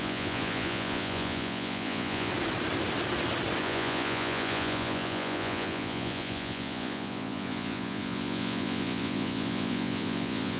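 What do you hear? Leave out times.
A machine feeding a hose runs steadily under a constant loud hiss of spray from the hose nozzle as it is worked over a rebar deck.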